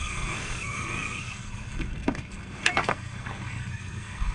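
Small fishing boat's motor running steadily with a low rumble. A wavering high tone sounds over it in the first second and a half, and a few sharp clicks come between two and three seconds in.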